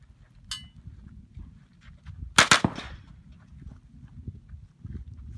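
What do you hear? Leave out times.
9mm AR9 pistol-caliber carbine firing in quick pairs and short strings.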